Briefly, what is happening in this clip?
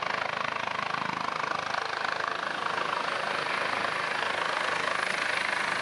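Airbus H145 helicopter flying low on its approach to land: rotor and turbine noise running steadily and growing slightly louder, with a faint regular rotor beat underneath.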